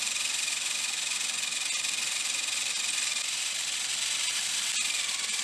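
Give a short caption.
Homemade PVC engine and gearbox model running: a small electric motor whines steadily as the plastic gears whir. The whine shifts in pitch several times.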